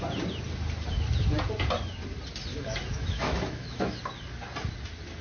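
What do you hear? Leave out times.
Birds chirping in short calls, with a few sharp knocks over a steady low rumble.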